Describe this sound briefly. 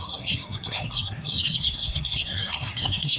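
Newly hatched chicks peeping without pause, a dense chorus of quick high cheeps. Underneath.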